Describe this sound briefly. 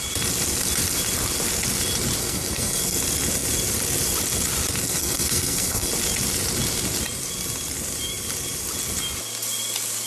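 Food sizzling as it fries in a hot pan, with scattered pops and crackles.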